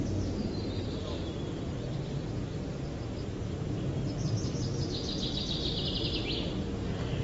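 Steady low wind rumble on the microphone, with a small songbird giving a short high falling call about half a second in and a fast high trill lasting about two seconds midway.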